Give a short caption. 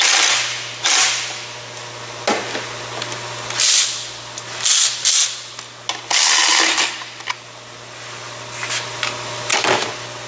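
A handheld power tool on a long extension running in the intake-manifold bolts in short bursts, about fifteen times, with small clicks between the runs.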